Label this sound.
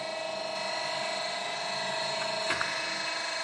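hydraulic pump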